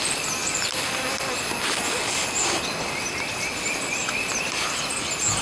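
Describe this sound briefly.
Outdoor meadow ambience: steady insect trilling with many small bird chirps, broken by a handful of short, sharp snaps and crunches.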